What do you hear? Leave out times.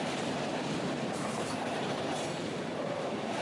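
A freight train of autorack cars rolling past at speed: a steady rumble of steel wheels on rail, broken by irregular sharp clicks.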